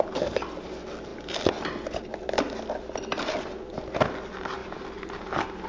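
Small knife blade cutting and scraping along the edge of a worn leather boot insole to free it: irregular scratchy clicks, snaps and tearing.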